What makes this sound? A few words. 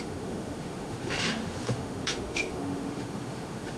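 light switch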